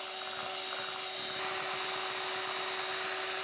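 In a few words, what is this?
hand mixer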